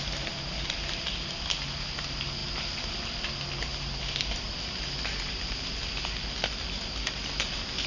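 Acorns dropping from oaks onto dry leaf litter: scattered ticks and light crackles that sound like rain, thickest near the end, over a steady high-pitched drone.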